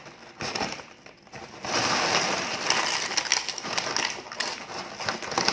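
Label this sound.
chip bag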